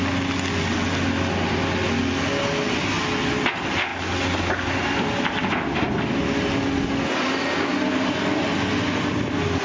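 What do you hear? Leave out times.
Volvo crawler excavator's diesel engine and hydraulics working as it digs and swings, the engine note rising and falling with the load.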